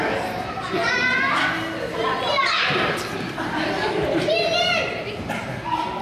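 Children's voices chattering and calling out in a large echoing hall, with one louder shout about three seconds in.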